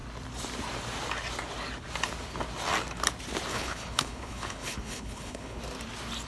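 Leather rider jacket being handled and pulled right side out through the lining: the stiff leather and lining rustle and crinkle, with several sharp clicks. A low steady hum runs underneath.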